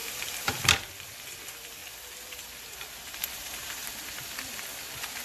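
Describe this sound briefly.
Diced potatoes and onion frying in oil in a nonstick skillet over medium heat, a steady sizzle with freshly added raw diced chicken breast on top. A few short knocks.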